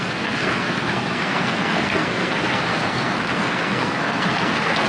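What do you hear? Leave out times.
Steady wash of waves and water with some wind on the microphone.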